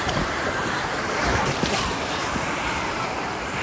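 Wave pool waves rushing and splashing close to the microphone: a steady wash of water noise.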